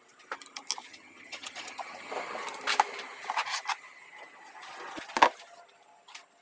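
Light scattered clicks and taps of a 6T40 transmission's plastic solenoid body being pressed with the fingers and handled, with a sharper knock about five and a half seconds in.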